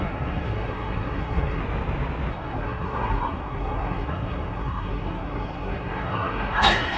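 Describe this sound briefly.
Steady hum of distant city traffic with faint voices of people around.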